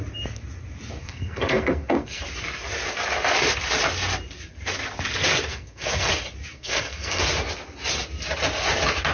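Plastic bag crinkling as it is handled and opened, in irregular rustles that become quick and dense near the end.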